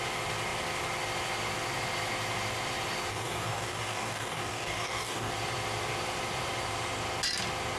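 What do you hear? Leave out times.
Hardinge automatic turret lathe running, a steady machine hum made of several steady tones, as the parting tool cuts off the finished part.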